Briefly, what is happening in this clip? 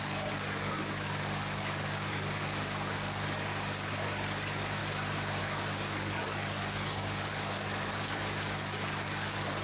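Steady running and trickling water in a koi pond, with a low steady hum underneath.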